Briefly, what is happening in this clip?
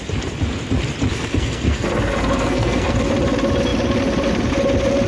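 Rock crusher running and breaking stone: continuous rattling and knocking of rock being crushed over the machine's drone.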